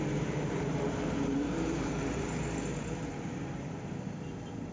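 Loaded dump truck's engine running as it passes close by, fading as it moves off over the last two seconds or so.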